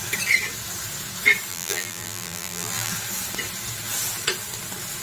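Coarse green chilli thecha (chillies, peanuts and garlic) sizzling in oil in a pan while a metal spatula stirs and turns it over, with a few short scrapes of the spatula against the pan. This is the final stirring, after the coriander goes in and before the gas is switched off.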